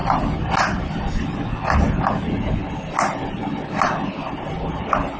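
Chalk on a blackboard while numbers are being written: sharp, uneven taps and clicks, about nine of them, as the chalk strikes the board.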